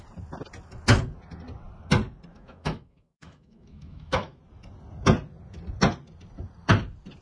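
Nails being driven into wooden roof sheathing: about eight sharp, loud strikes roughly a second apart.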